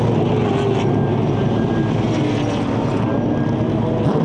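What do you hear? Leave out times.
Late model stock car engines running practice laps, the engine pitch rising and falling over and over as the cars accelerate and lift, over a steady lower drone.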